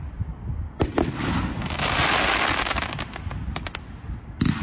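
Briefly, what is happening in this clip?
Consumer fireworks cake firing a sequence of shots.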